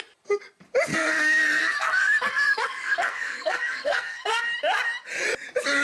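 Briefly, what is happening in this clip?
A man laughing loudly and theatrically.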